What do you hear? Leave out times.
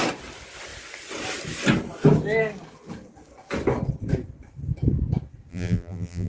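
Bricklaying work: scattered sharp knocks and taps of trowels and hollow ceramic bricks being set in mortar, with indistinct voices.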